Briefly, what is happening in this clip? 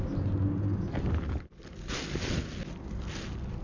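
Plastic bin bags rustling and crinkling in irregular bursts as gloved hands rummage through discarded fruit and vegetables.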